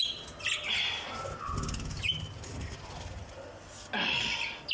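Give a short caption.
Wings flapping among caged budgerigars and doves, with several short, high chirps.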